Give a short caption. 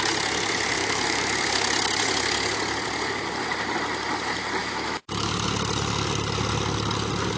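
Powertrac Euro 50 tractor's diesel engine running steadily at about 1500 rpm under load, driving a 6-foot rotavator in low third gear through flooded mud.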